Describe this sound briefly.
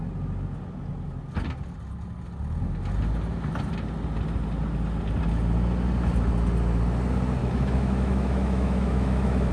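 JCB backhoe loader's diesel engine working, its revs rising and falling as the machine drives back and forth grading a dirt road with its front loader bucket.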